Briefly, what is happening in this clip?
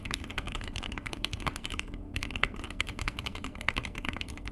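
Continuous typing on a Kira80 tenkeyless custom mechanical keyboard with lubed and filmed Mauve switches in an aluminum plate and GMK keycaps: a dense, fast stream of keystroke clacks.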